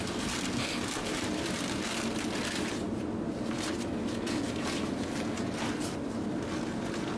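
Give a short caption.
Paper wrapping rustling and crinkling as it is pulled off a block of raw tuna.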